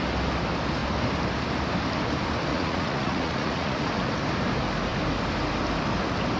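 Shallow river water rushing steadily over rocks and spilling in small cascades between boulders: a continuous, even rush.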